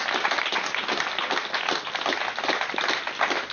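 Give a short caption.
Wedding guests applauding: many hands clapping in a dense, irregular patter.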